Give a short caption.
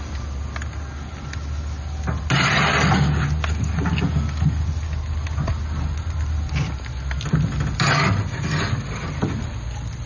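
Metal tongs and a spatula scraping and knocking against a smoker's wire grate as the smoked pig tails are turned: a few short scraping bursts.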